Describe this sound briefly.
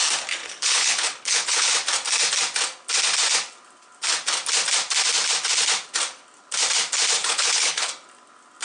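A 1964 Sears Electric 12, a variant of Smith-Corona's 5TE electric portable typewriter, being typed on.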